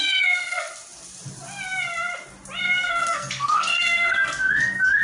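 Domestic cat meowing again and again while held wet in its bath, about five drawn-out meows in a row. These are the complaints of a cat made nervous by bathing.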